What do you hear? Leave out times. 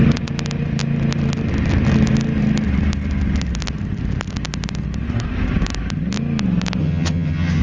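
Yamaha YZF-R1 inline-four engine at low road speed, its revs rising and falling several times with throttle on and off. Frequent sharp crackles run over it.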